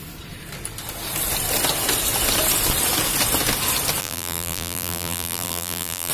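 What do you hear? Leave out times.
Large hailstones and heavy rain pelting down: a dense clatter of hail over a steady hiss of rain.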